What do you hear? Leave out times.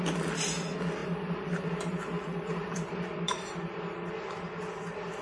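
Eating sounds over a steady low hum.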